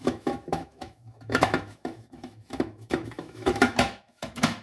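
Clear plastic lid and feed-tube pusher of a food processor being fitted onto the bowl: a quick run of hard plastic clicks and knocks as the parts are handled and snapped into place.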